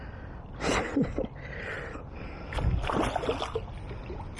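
Water splashing and running off a landing net as it is lifted out of the river with a pike in it, then scuffing and knocking as the net is set down on the grassy bank.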